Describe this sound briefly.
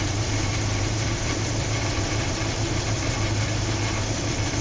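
Chevy 350 small-block V8 idling steadily, carrying a noise from the top end that sounds almost like a bad alternator bushing but seems to come from the back and side of the engine, which worries the owner.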